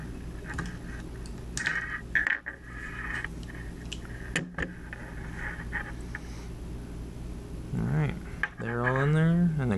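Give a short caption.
Scattered small clicks and handling noise of a hand crimper and a clear plastic RJ45 modular plug on Cat5e cable as the plug is crimped on, with several sharp snaps along the way, one of the loudest late on. A steady low hum runs underneath.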